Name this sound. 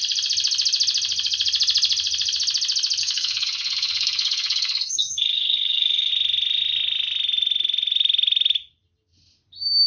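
canary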